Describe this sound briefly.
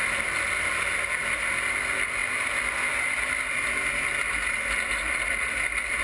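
Dirt-track race car engine running hard at racing speed, heard loud from inside the cockpit, its pitch rising and falling through the laps, mixed with rushing wind and track noise.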